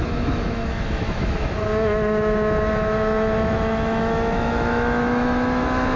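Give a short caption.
Kawasaki ZX-25R's 249 cc inline-four running at high revs through an aftermarket slip-on exhaust with its dB killer fitted, heard while riding.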